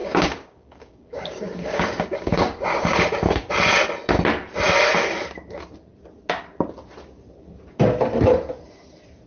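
Cooking oil poured from a plastic bottle into a wide frying pan, splashing in uneven spurts for several seconds. After that come a few short knocks and clicks as the bottle is handled.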